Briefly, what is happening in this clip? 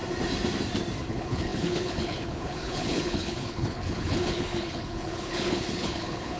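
Coal cars of a long freight train rolling past.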